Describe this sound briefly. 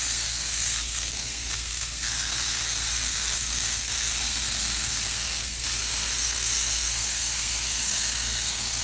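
Gravity-feed airbrush spraying white acrylic paint.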